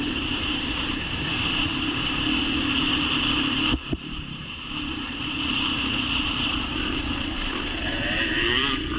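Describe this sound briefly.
Motocross bike engine heard close up from the bike's onboard camera, running hard at race pace.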